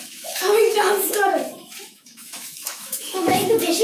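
Children's voices: boys talking and laughing over one another, with no clear words, in a small room.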